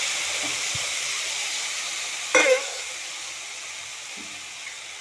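Hot oil with fried ginger, green chillies and curry leaves sizzling as jaggery syrup is poured into the pan, the sizzle dying down steadily as the syrup cools the oil. A single metal clink rings out about two and a half seconds in.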